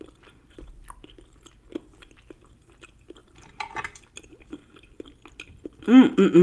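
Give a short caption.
Close-up chewing of a bite of chicken thigh: soft wet mouth clicks and smacks.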